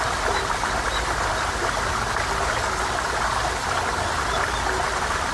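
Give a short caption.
Steady nature-sound background of running water, an even rush with a low rumble underneath.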